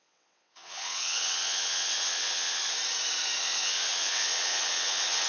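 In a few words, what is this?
RC helicopter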